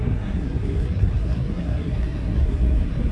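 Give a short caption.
Jet airliner's engines and wheels heard from inside the cabin as it taxis and turns onto the runway: a steady low rumble with a constant whine over it.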